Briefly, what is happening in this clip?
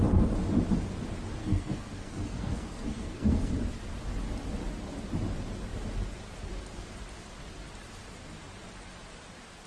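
A thunderstorm: a steady hiss of rain.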